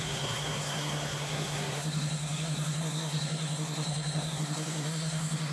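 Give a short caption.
Steady low mechanical hum of running workshop machinery, with a faint high whine over it.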